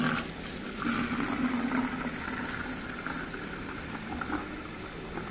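Thick lassi pouring from a steel pot into a plastic water bottle. It is loudest as the pour starts, then settles to a steady filling sound that fades as the bottle fills.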